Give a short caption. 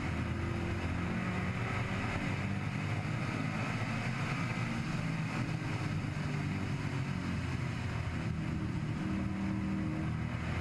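Super Stock race car's V8 engine running hard at speed, heard from on board, its note dropping as the car lifts into the turns and climbing again under acceleration down the straights, with a steady rush of wind and road noise.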